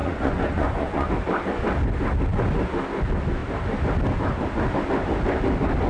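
Norfolk and Western 475, a 4-8-0 Class M steam locomotive, passing under load: a loud, deep rumble packed with rapid exhaust beats.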